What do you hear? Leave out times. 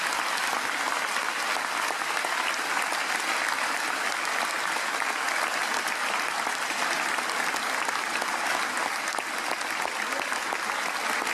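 A large theatre audience clapping in a dense, steady round of applause that keeps going without a break.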